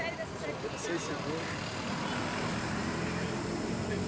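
Street traffic noise with vehicle engines running and voices in the background; a thin high whine comes in about two seconds in.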